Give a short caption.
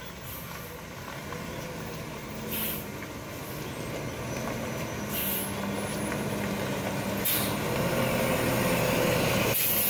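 Heavy diesel truck engine running and growing steadily louder as it comes closer, with several short air-brake hisses at intervals.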